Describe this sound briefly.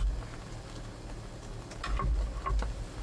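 A wooden cutting board and a kitchen knife being handled and set down on a wooden table: scattered light clicks and knocks of wood and metal.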